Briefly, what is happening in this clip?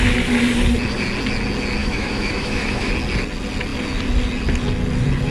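Wind rumbling on the microphone and tyre noise from mountain bikes riding along.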